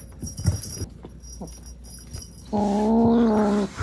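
Black kitten giving an angry, drawn-out growling yowl, a single held call of about a second about three seconds in, as it guards its toy prey. Earlier, a few light clicks and jingles from the string toy on the floor.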